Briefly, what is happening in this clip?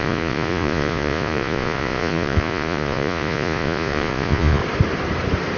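Steady rush of river water around a kayak.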